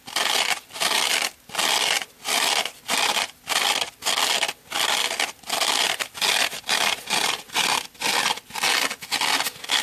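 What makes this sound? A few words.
sponge scratching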